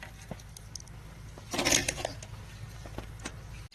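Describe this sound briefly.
A faint low hum with a few small clicks.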